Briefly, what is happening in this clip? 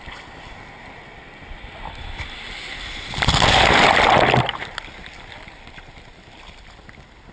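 Surf water sloshing and gurgling against a waterproof action camera held at the water's surface. Loud rushes of splashing come as waves wash over it.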